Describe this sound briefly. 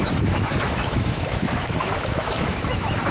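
Waterfowl calling at close range, from mute swans with their cygnets and mallard ducks.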